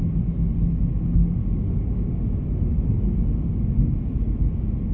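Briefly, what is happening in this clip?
Steady airliner cabin noise on the approach to land: a deep rumble of the jet engines and airflow.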